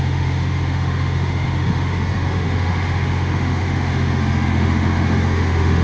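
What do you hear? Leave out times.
John Deere 5045D tractor's three-cylinder diesel engine running steadily under load, pulling a rotavator through a flooded paddy field. It grows gradually louder as the tractor comes closer.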